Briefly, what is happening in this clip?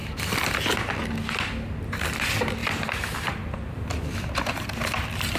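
Plastic pouches of dog dental chews crinkling and rustling as they are handled.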